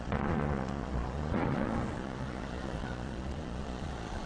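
Aerial fireworks shells bursting: two booms, one about a second into the clip and one about a second later, each trailing off in a rumbling echo, over a steady low rumble.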